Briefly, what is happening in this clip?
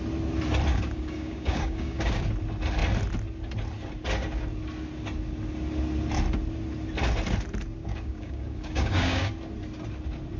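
Volvo ECR88D mini excavator's diesel engine running at a steady pitch, with repeated scrapes and cracks as the bucket digs into the ground.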